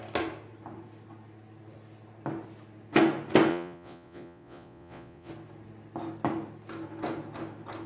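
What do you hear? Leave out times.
Small bowls and dishes being set down and handled on a tabletop: irregular clinks and knocks, some in quick clusters.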